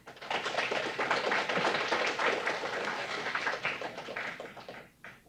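Audience applauding: the clapping starts about half a second in and dies away near the end.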